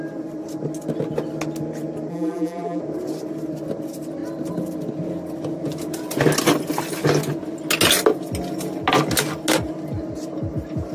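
Knife cutting melon on a board, with pieces dropped into glass containers, then a few sharp knocks of glass containers and a plate being moved on the counter, loudest about eight seconds in. A steady hum runs underneath.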